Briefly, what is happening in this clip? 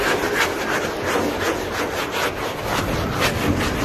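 Wet rag scrubbed back and forth against the weathered wooden fascia of a pit toilet, cleaning off moss and grime.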